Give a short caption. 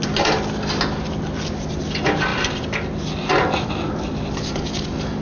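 Scattered light metallic clicks and clinks of exhaust flange bolts and nuts being fitted and snugged up with hand tools at the joint of a new catalytic converter.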